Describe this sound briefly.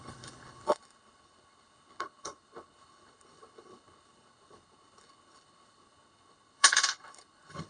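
Small metal screws clicking and clinking as they are handled: a few separate short clicks.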